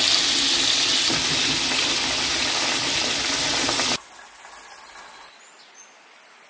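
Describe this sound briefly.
Flour-coated chicken pieces deep-frying in a pot of hot oil: a steady crackling sizzle with scattered small pops.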